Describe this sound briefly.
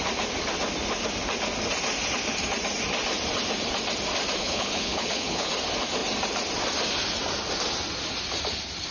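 Bangladesh Railway passenger train passing at speed.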